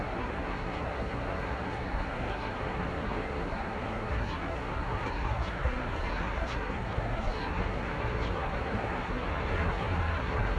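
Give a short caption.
Bulk carrier passing close by: a steady low rumble from its engine and the water moving along its hull.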